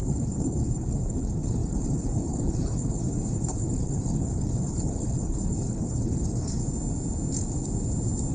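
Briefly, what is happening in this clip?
Steady low roar of an airliner's engines and rushing air, heard inside the passenger cabin on approach to landing, with a thin high-pitched whine held throughout.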